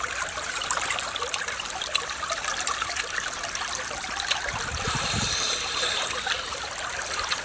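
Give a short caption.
Shallow stream running steadily over rocks, a continuous trickle of water.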